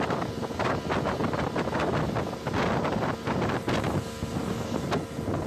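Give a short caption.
Speedboat's 75 hp outboard motor running at speed with a steady whine.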